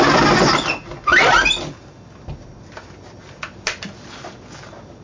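Power drill running steadily as it drives a screw into the sheet-metal duct panel, stopping just under a second in. A short rev of the motor follows, then only small clicks and taps of the drill being handled.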